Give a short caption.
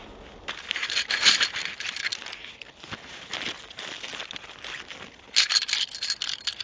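Rustling and crinkling with scattered sharp clicks and two brief spells of metallic jingling: objects being handled close by.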